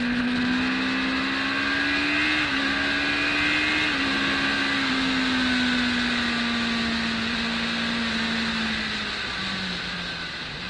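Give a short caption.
BMW K1200S inline-four engine under way on a motorcycle, heard with wind rush on the bike-mounted camera.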